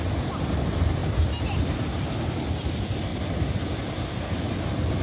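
Small waves breaking and washing up a sandy beach: a steady rushing noise with a deep rumble underneath.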